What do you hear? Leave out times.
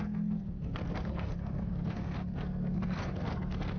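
Honda ST1100 Pan European's V4 engine running at low speed.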